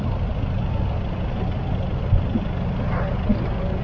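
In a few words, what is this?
ambient rumble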